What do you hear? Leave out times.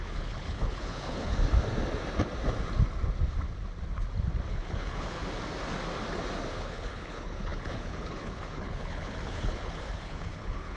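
Sea waves breaking on the beach.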